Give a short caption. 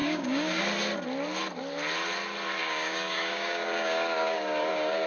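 Snowmobile engine revving hard on a hill climb, its pitch rising and falling as the throttle is worked.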